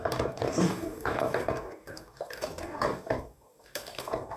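Thick, pulpy kiwi purée poured from a glass into a plastic funnel, glugging and splashing in irregular wet pulses, with a short lull about three and a half seconds in.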